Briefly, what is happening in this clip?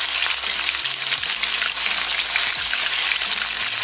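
Thin slices of raw chicken breast sizzling and crackling steadily in hot vegetable oil in a wok as they are added.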